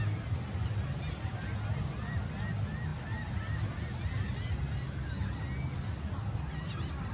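A flock of birds calling: many short, overlapping calls over a steady low rumble.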